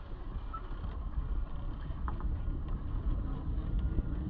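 Streetcar running along its tracks, heard from inside the car: a steady low rumble with a few light clicks.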